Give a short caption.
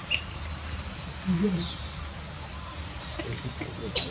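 Steady high-pitched drone of an insect chorus.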